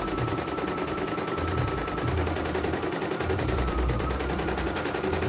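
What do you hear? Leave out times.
CNY domestic embroidery machine stitching a design.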